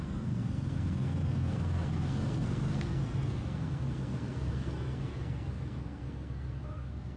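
Steady low rumble of road traffic, a vehicle engine running nearby.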